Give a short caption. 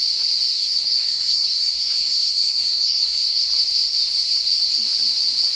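Chorus of cicadas shrilling steadily and unbroken.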